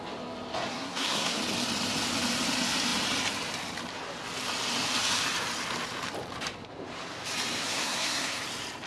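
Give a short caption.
Liquid pouring and splashing into a large stainless-steel stockpot in stretches that start and stop, with granulated sugar poured in and a whisk stirring.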